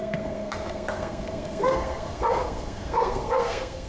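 A dog barking about five times from about two seconds in, over a faint steady hum.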